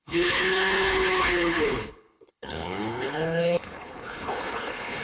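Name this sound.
tiger and cow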